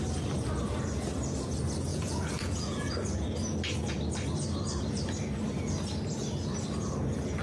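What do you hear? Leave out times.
Outdoor garden ambience: a steady low background rumble with birds chirping here and there, broken by a dozen or so short sharp clicks.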